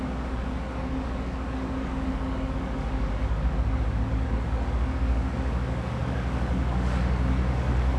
Sandiaoling Station, Ruifang District - In the station platform
In the station platform, Zoom H4n+ Rode NT4
New Taipei City, Taiwan